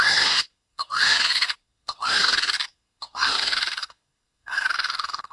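Vultures calling: five harsh, hissing screeches, each under a second long, each opening with a brief rising note, with short gaps between them.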